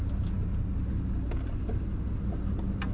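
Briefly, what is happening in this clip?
Party fishing boat's engine running with a steady low drone, with scattered light clicks on top.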